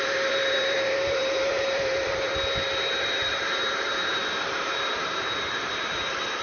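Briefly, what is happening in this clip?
HVLP paint sprayer's turbine blower running steadily with a constant whine, pushing air down the hose to the spray gun while it sprays Plasti Dip.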